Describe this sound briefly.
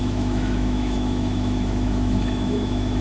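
A few light clicks and scrapes of a knife blade on a slate serving board as it cuts into soft spherified pineapple-purée spheres.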